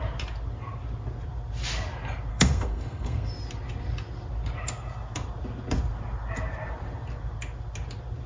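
Scattered faint clicks and light metal knocks as a mini lathe's tool post and compound slide are loosened and repositioned by hand, the loudest knock about two seconds in, over a steady low hum.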